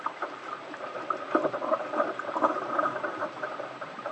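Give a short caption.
Water lapping and splashing against the hull of a sailboat under way in a breeze: a busy, irregular patter of small slaps over a steady wash.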